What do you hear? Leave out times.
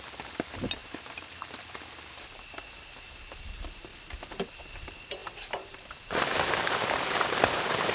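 Food sizzling in a frying pan on a camp stove, with scattered clicks and knocks of utensils and cans.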